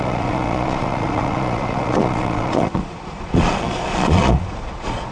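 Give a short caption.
Wooden shiplap floorboards being handled and set in place: occasional wood-on-wood knocks over a steady mechanical hum.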